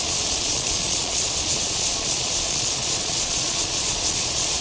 Ln., Puzhong Rd., Zhongli Dist. - The train runs through
Next to the tracks, Cicada cry, Traffic sound, The train runs through
Zoom H2n MS+XY
Zhongli District, Taoyuan City, Taiwan, 28 July, ~06:00